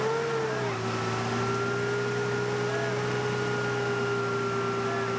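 Willys jeep engine running at a steady low speed as the jeep crawls through mud, its pitch rising slightly in the first second and then holding even.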